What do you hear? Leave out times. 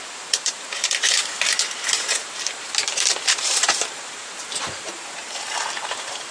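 Crinkling and tearing of a small wrapper handled in the hands, a tea-bag sachet being opened.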